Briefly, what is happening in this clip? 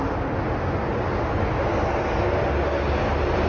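Dirt late model race cars' V8 engines running hard around a dirt oval.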